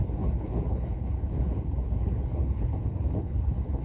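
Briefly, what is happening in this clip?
Running noise inside a JR Sobu Line electric commuter train moving at speed: a steady low rumble of wheels on rail, with a clack now and then as the wheels cross rail joints.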